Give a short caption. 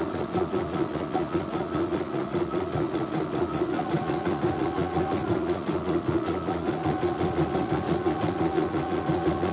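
CNY E900 computerized embroidery machine stitching a design on a test run: steady rapid needle stitching over the motor's hum.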